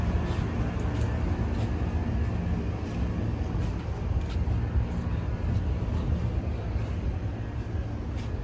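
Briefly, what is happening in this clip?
Steady low hum of outdoor air-conditioning units serving the tent camp, with faint footsteps on the paving.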